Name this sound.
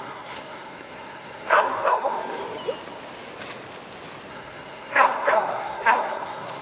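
dog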